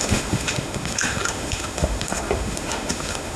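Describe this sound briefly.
Someone eating rice and chicken curry by hand: chewing and wet mouth smacks, with fingers working the rice on a plate, heard as irregular small clicks.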